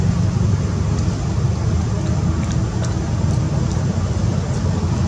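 Steady low background rumble with a few faint, short high ticks scattered through it; no monkey calls.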